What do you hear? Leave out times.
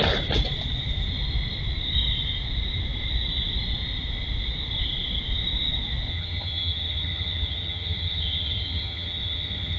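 A steady chorus of night insects.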